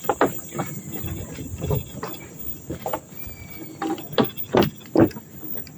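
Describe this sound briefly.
Footsteps on a wooden plank boardwalk.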